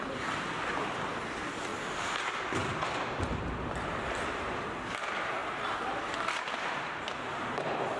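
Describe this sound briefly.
Ice hockey play on an indoor rink: skate blades scraping and carving across the ice, with sharp clacks of sticks on the puck and ice scattered throughout.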